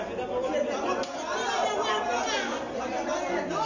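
Several people talking at once: indistinct voices overlapping in a hallway.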